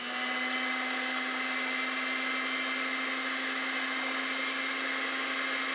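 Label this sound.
blender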